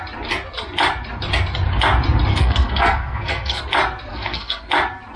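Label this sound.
engine hoist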